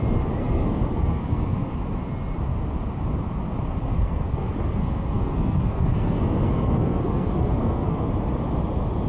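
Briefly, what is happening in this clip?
Airflow buffeting a paraglider pilot's action-camera microphone in flight: a loud, steady, low rush of wind noise.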